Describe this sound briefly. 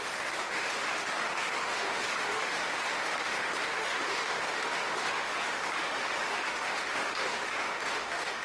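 A roomful of guests applauding, many hands clapping at once.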